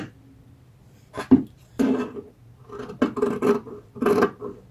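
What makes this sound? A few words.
scissors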